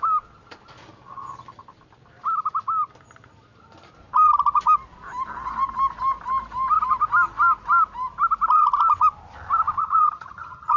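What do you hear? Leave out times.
Local Indonesian zebra dove (perkutut) singing loudly and constantly.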